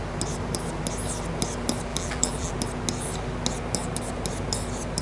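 Pen writing on an interactive whiteboard: a quick, irregular run of short scratchy strokes as words are written out.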